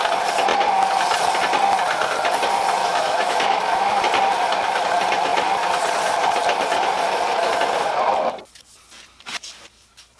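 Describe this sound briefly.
Foot-powered treadle lathe running, a steady fast mechanical clatter and whir.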